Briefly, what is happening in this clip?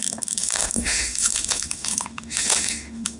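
A foil Pokémon booster pack crinkling and crackling between the fingers in short, scattered bursts as someone works at tearing its top edge open.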